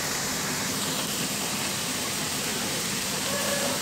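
Eggplant pieces simmering without oil in chili paste and water in a non-stick frying pan, giving a steady bubbling hiss as the added water boils off.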